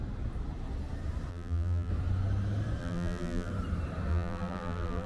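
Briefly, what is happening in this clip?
City street traffic.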